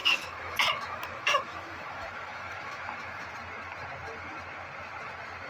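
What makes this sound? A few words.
pigeon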